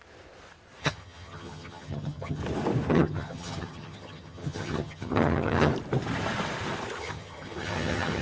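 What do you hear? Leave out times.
Aluminium rowboat being handled and launched from wooden rails at the lake's edge.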